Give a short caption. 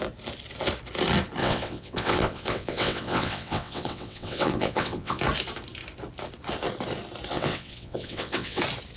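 FrogTape painter's tape being peeled slowly off a textured acrylic painting: faint, irregular crackling and tearing as the tape lifts away from the dried paint.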